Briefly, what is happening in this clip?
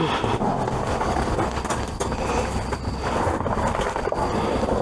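Rummaging through dumpster trash: a black wire pet cage rattling and scraping against plastic bags and cardboard, with many small clatters and knocks.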